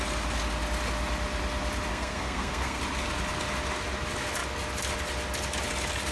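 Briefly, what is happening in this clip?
Truck-mounted concrete boom pump and cement mixer truck running during a concrete pour: a steady, low diesel drone with a constant hum.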